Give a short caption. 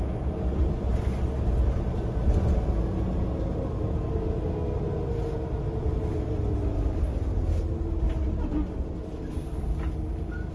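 Scania OmniCity single-decker bus heard from inside the saloon while running: a heavy low engine rumble with a whine that rises and falls as the bus speeds up and slows.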